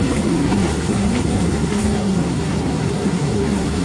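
A vehicle's engine running at a steady, even pitch while driving along a street, with road and wind noise underneath.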